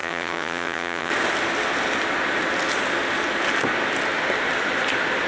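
Steady low hiss of room noise, with two faint ticks near the end as a paper print is peeled off a gel printing plate.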